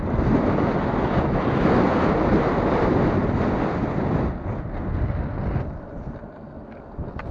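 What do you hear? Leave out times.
Wind buffeting the microphone of an action camera on a longboard sailing rig, mixed with the longboard's wheels rolling over asphalt.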